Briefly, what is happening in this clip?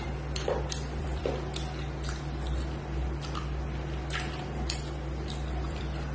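Eating by hand from a stainless steel plate: fingers scoop and press rice and curry against the metal, making scattered clinks and scrapes.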